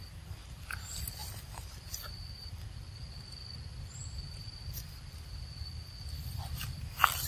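Outdoor ambience: a steady high-pitched insect drone that drops out and comes back, over a low rumble, with scattered soft clicks and a single sharp click near the end.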